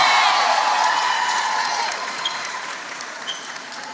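Audience clapping and cheering for a graduate, with a long held shout in the first two seconds, the whole dying away steadily.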